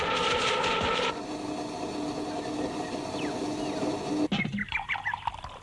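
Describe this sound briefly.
Birds taking off from a branch: a sudden loud burst of flapping wings.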